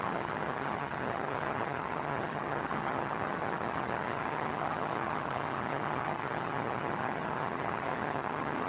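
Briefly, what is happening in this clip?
Road traffic noise: a car moving through city streets with a low engine hum.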